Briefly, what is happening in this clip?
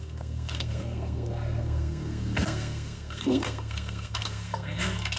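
Scattered clicks and light knocks from hands working the controls and plastic housing of a Stihl 066 Magnum chainsaw.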